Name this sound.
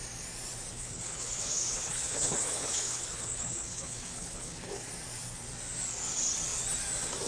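RC car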